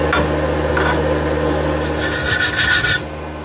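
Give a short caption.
A few separate knocks and scrapes of thin steel pieces and a welding rod handled on a wooden table.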